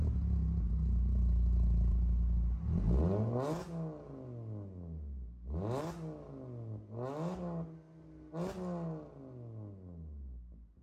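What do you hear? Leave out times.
Volkswagen Bora (Jetta Mk5) with a Magnaflow exhaust, heard at the tailpipe.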